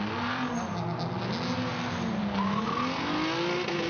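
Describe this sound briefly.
Drift cars sliding sideways: engines revving hard, pitch swooping up and down with the throttle, over tyre squeal and skid noise. The sound jumps abruptly a few times as one car's run gives way to the next.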